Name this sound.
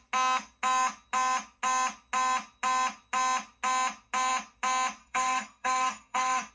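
fire alarm horn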